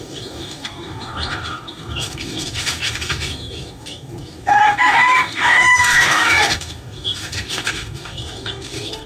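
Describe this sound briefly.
Month-old black chicks of an Indonesian breed peeping faintly as they feed.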